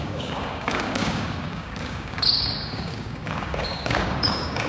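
Futsal play on a wooden gym floor: a ball kicked and bouncing several times, with a few short high squeaks of players' shoes, all echoing in the hall.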